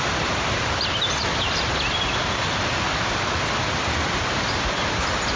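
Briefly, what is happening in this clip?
Steady outdoor forest ambience, an even rustling hiss.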